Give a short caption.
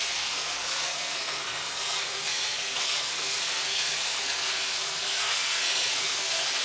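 Stormwater rushing through a concrete storm sewer, with a jet pouring from a side inlet and splashing into the channel, echoing inside the pipe.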